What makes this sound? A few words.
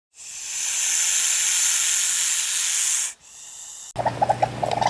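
snake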